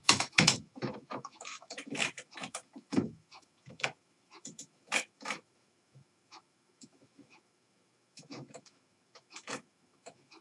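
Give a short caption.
Computer keyboard keys and mouse buttons clicking in irregular, scattered bursts.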